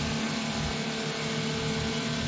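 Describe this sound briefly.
An engine running steadily at a constant pitch, with a fluttering low rumble underneath.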